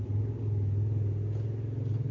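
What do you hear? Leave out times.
Wire mesh skimmer clinking against a steel pot and colander as boiled dumplings are lifted out.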